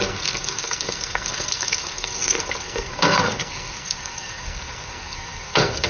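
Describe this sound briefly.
Tempura-battered vegetables deep-frying in hot oil.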